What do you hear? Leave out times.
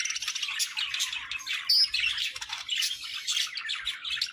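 A group of budgerigars chattering continuously: fast, busy warbles, chirps and squawks overlapping.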